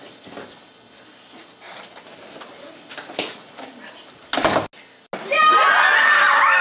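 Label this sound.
children shouting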